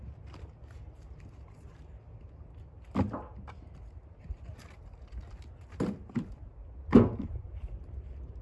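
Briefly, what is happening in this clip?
Firewood logs being tossed down one at a time, each landing with a hard wooden knock.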